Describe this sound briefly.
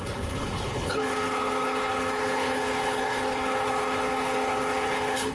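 Locomotive air horn sounding a chord of several notes in six blasts.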